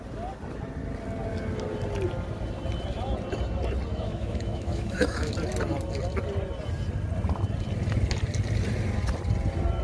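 Wind rumble on the microphone over the chatter of a busy livestock market, with faint drawn-out lowing from Friesian-cross calves, some calls falling in pitch.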